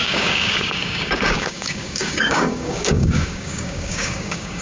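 Pickup truck door being opened and someone climbing into the cab: a string of latch clicks and knocks, the loudest two about two and a half and three seconds in.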